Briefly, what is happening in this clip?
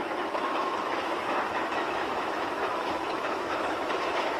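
A long train of narrow-gauge wagons rolling downhill, with a steady rattling clatter of wheels on the rails.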